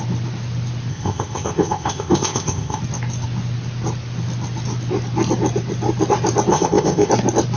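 Pen scribbling rapidly back and forth on paper laid over a cardboard shoebox, colouring in a dark area in spurts of quick strokes with short pauses. A louder brushing sweep comes near the end as the hand moves off the paper.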